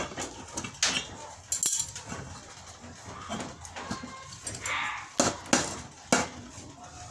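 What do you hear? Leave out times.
A metal tool clinking and knocking on an enamel plate as lumps of hot charcoal are moved and pushed about on it. The plate sits on a cake pot to give heat from above. The clinks come irregularly, a dozen or so sharp knocks.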